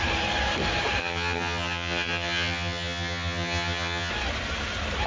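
Electric motors and gears of radio-controlled scale crawler trucks whining faintly as they drive, with a couple of light knocks and a louder knock near the end.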